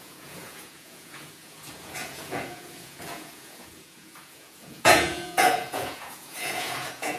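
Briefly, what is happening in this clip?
Metal clattering and rapid tapping, in repeated short bursts, as metal parts and tools are handled.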